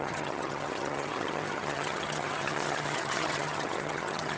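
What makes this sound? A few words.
water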